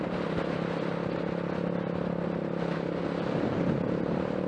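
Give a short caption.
Wolf Striker 125cc motorcycle's single-cylinder engine running under way at a steady pace.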